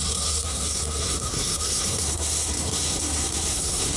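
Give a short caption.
Arc welding on mild steel square tubing: the arc gives a steady, fast crackle, with a steady hum underneath.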